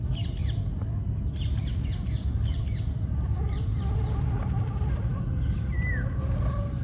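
Wild birds chirping in a quick string of short calls, then one clear down-slurred whistle near the end, over a steady low background rumble of outdoor noise.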